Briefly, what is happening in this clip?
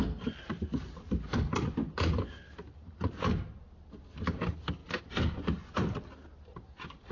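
Hand tools working on a car liftgate's trim and hinge area. A few scattered clicks come first.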